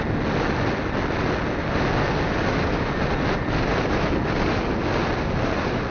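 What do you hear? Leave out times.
A loud, steady rush of wind on the microphone of a camera riding on an electric RC foam plane in flight, with the plane's motor and propeller mixed in.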